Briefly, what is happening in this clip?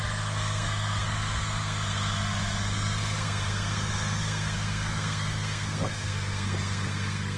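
John Deere 8100 tractor's six-cylinder turbo diesel engine running steadily under load while pulling an offset disc harrow through tilled soil.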